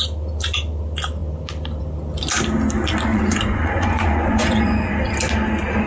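Close-up chewing of a soft white-bread tuna sandwich: a string of short wet mouth clicks and smacks over a steady low hum.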